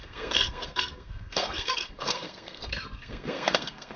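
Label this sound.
cookware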